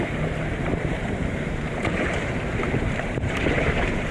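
Wind buffeting the microphone over choppy sea, with water splashing and lapping around a paddled kayak.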